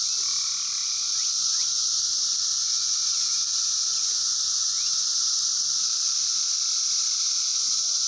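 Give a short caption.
A dense chorus of 17-year Brood X periodical cicadas (Magicicada): a steady, high-pitched, hissing drone with a lower steady whine beneath it. Short repeated calls and quick runs of rising chirps sound over the chorus now and then.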